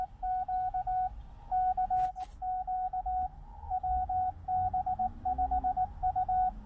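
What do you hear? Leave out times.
Morse code (CW) received on an Icom IC-705 transceiver in CW mode on 14.062 MHz: a steady mid-pitched beep keyed on and off in dots and dashes over soft receiver hiss.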